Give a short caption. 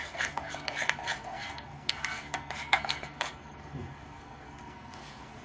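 Metal spoon stirring a thick mix of yogurt, peanut butter and protein powder in a ceramic bowl.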